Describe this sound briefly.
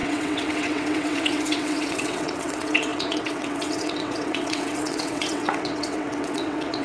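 Marinated paneer cubes shallow-frying in hot oil, with a steady crackling sizzle, while a flat spatula now and then clicks and scrapes against the non-stick pan as the pieces are lifted out. A steady low hum runs underneath.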